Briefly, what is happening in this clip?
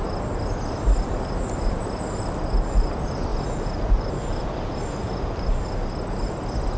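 Crickets chirping in a steady, even pulse over a low hum of distant road traffic. Occasional sudden low thumps stand out as the loudest sounds.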